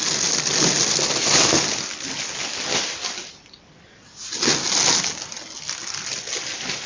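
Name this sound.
plastic packaging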